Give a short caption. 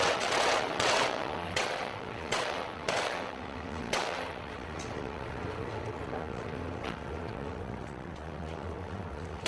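Rifle gunfire in close urban combat.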